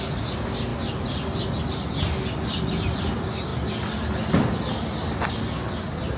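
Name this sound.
bird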